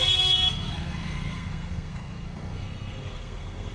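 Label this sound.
car horn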